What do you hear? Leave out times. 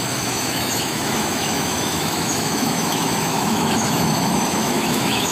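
Insects chirring in several steady high tones over a faint, even background hiss.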